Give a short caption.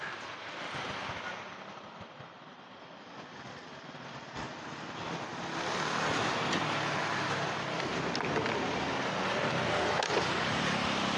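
Road traffic going past, with vehicle engines swelling and fading.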